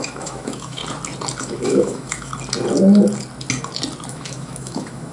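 Close-miked chewing while eating fried egg, sausage and bread: soft wet mouth clicks and smacks, with two brief low murmurs about two and three seconds in.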